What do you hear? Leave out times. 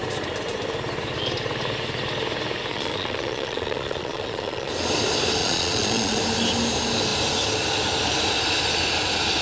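Jet engines of an Airbus A321 airliner running steadily as it moves along the runway for takeoff.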